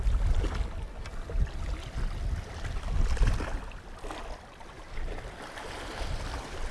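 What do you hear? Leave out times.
Wind rumbling in gusts on the microphone over small waves washing against shoreline rocks.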